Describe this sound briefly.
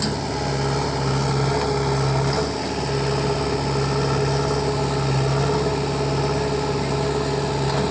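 JCB 3DX backhoe loader's diesel engine running steadily while the backhoe digs.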